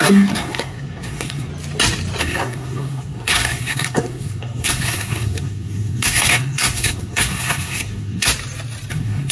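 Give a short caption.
Hand digging with a metal hoe in stony soil.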